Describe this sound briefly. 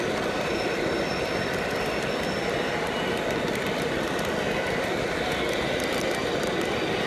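Model train running on its track, heard from on board: a steady rolling noise of wheels on the rails with scattered short clicks over the rail joints.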